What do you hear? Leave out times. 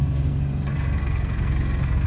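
Diesel engine of an Alexander Dennis Enviro400 double-decker bus, converted from gas to diesel, heard from the upper deck as the bus drives. The engine note rises and falls as it pulls through the gears.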